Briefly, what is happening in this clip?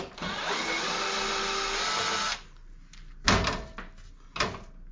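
Bosch cordless drill-driver backing screws out of a range hood door's metal hinge.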